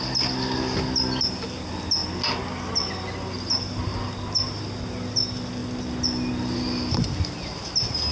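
A cricket chirping steadily, a little more than one short, high chirp a second. A faint low hum stops about six and a half seconds in, and two sharp clicks come through, the louder one near the end.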